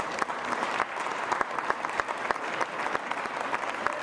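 A seated audience applauding steadily, many hands clapping at once.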